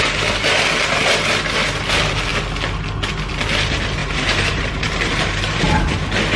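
Plastic bag of sliced mushrooms crinkling and rustling as it is handled and tipped out into a glass bowl, a dense irregular crackle that starts abruptly and fades out near the end.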